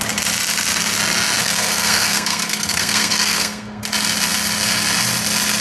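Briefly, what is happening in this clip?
Electric arc welding on steel beams.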